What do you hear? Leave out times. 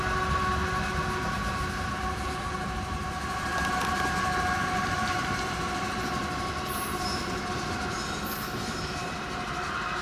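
Freight train of hopper cars rolling away on the rails behind BNSF GE diesel locomotives, a steady rumble with several high steady tones ringing over it. It fades gradually as the train recedes.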